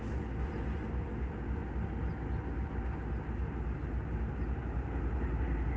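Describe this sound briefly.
A pair of GE C44EMi diesel-electric locomotives running as they move slowly through a yard.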